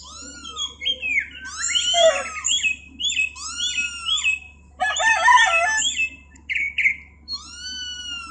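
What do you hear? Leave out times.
Recorded birdsong played back by the app's bird button: a busy mix of chirps, trills and whistles.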